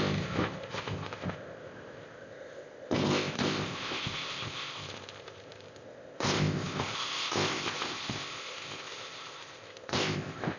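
Aerial firework shells bursting overhead: about eight loud bangs, some in quick pairs, one to three seconds apart. Each bang trails off in a fading crackle and rumble.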